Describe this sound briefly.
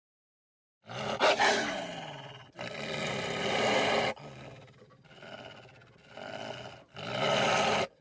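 Wolf growling and snarling: a long series of harsh, rasping growls, some loud, with short breaks between them.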